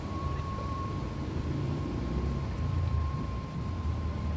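A machine running with a steady low rumble and a thin, steady high whine over it.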